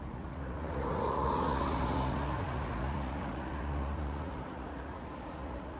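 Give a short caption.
A motor vehicle driving past close by.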